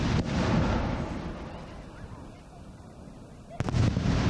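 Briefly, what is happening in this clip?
Aerial firework shells bursting overhead.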